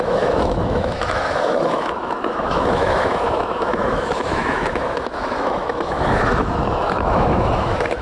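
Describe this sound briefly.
Skateboard wheels rolling through a concrete skate bowl: a continuous rolling roar with a steady tone running through it, swelling and fading as the rider carves up and down the walls, with occasional sharp clacks from the board.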